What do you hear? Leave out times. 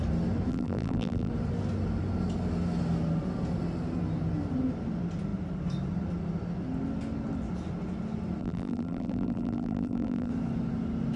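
City bus driving along a street, heard from inside the cabin.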